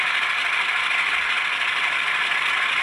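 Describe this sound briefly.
ESU LokSound sound decoder in an N scale Burlington E5A diesel model playing engine sounds through its small speaker: the diesel engine runs steadily.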